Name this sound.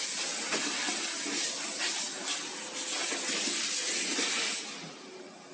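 color sorter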